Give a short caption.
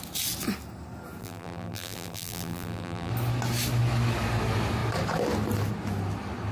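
Spoonfuls of sugar being scooped from a container and tipped into a stainless-steel mixing bowl of melted butter and semolina, with scattered light clicks and taps of the spoon, over a faint low hum.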